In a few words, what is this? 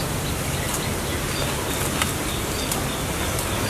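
insects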